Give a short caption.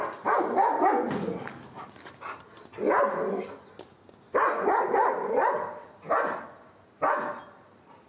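Golden retriever barking aggressively in repeated bouts of several barks each, with short pauses between bouts, aimed at monkeys to drive them off.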